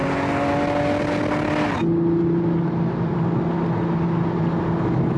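A 2021 Toyota GR Supra's turbocharged 3.0-litre inline-six pulls under acceleration, its note rising for about two seconds. Then it drops in pitch with an upshift and settles into a steady drone at highway speed.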